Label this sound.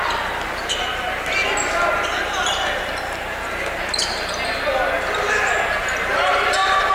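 basketball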